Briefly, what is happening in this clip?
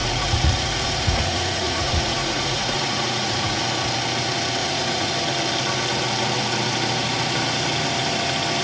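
Drilling machine running steadily as its bit drills holes in a small metal buffer-beam angle.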